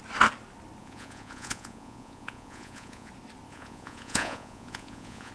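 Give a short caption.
A leather coin pouch being handled and opened by hand: a few sharp clicks from its snap fastener and fittings.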